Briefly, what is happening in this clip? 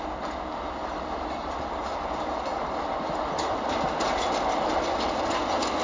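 ChME3 shunting diesel-electric locomotive hauling a single hopper wagon past.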